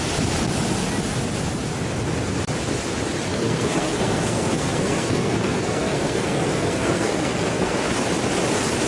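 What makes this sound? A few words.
ocean waves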